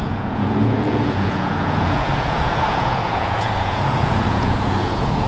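Steady city-street traffic noise: the rush of cars driving by on the road.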